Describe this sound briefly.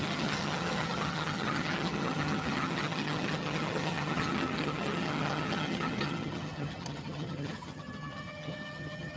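Steam locomotive hauling a train of coaches past at speed.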